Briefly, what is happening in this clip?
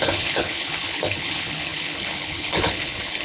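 Diced meat sizzling in hot oil in a metal wok while a metal spatula stirs it, with frequent clinks and scrapes of the spatula against the pan.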